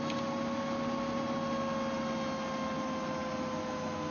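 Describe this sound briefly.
Motor-driven disc of magnets spinning at full speed, giving a steady mechanical whine.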